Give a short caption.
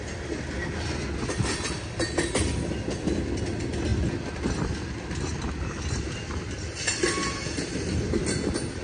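Freight cars (tank cars and covered hoppers) rolling past close by: a steady rumble of steel wheels on rail with clattering over the rail joints.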